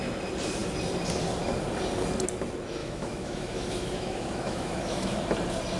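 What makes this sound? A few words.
rumble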